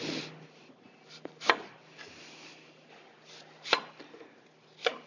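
A chef's knife cutting an apple around its core on a wooden butcher-block board, the blade knocking sharply on the wood four times, a second or two apart.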